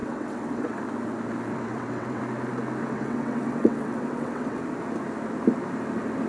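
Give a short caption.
Safari game-drive vehicle's engine running steadily as it drives slowly along a dirt track, with a few short knocks and bumps.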